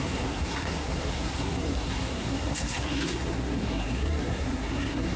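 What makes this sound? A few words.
vehicle engine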